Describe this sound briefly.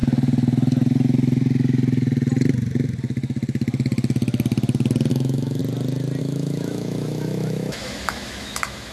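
A vehicle engine running close by.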